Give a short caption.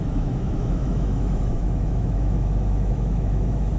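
Volkswagen wagon driving on a snowy road, heard from inside the cabin.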